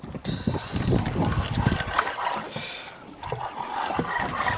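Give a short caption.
Handling noise of a large red snapper held over a boat deck: irregular rustling with many small clicks and knocks that swell and fade, with water sloshing against the hull.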